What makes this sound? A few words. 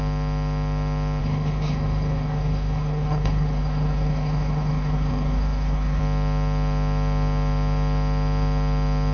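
mains hum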